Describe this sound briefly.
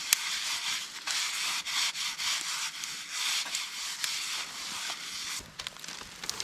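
Wood fire crackling in a fire stand, with a steady hiss and scattered sharp pops.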